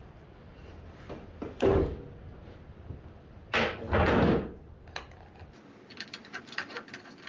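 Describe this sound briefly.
Several loud knocks and thuds, with a long stretch of rapid light clicking and tapping in between.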